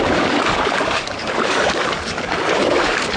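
Wading footsteps splashing through shallow river water, an irregular run of sloshes and splashes over the steady rush of the river current.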